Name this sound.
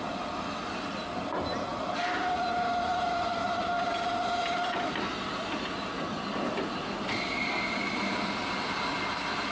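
steam locomotive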